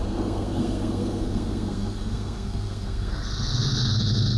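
Steady low underwater rumble with a faint hum. About three and a half seconds in it swells into a louder rush of rumble and hiss.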